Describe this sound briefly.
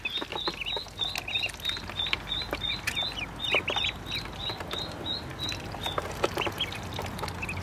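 Ducklings peeping in short high notes, mixed with scattered sharp clicks and taps of bills on the plastic feeder tray.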